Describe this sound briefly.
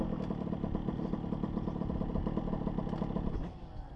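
Motocross dirt bike engine running at low speed with a few short throttle blips.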